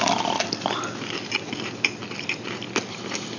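A person biting into and chewing a plant-based hot Italian sausage, quietly, with scattered soft mouth clicks.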